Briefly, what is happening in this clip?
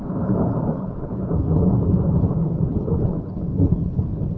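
Distant thunder rolling in a long, low, continuous rumble with no sharp crack.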